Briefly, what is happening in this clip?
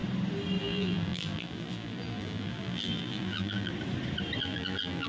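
Hand tool, likely a small hammer, tapping a rubber patch onto a punctured football bladder laid on a wooden block, pressing the patch down to bond.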